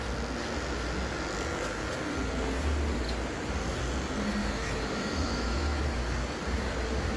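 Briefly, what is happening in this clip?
Corded electric hair clippers running as they are passed over a closely shaved scalp, with a steady low rumble underneath.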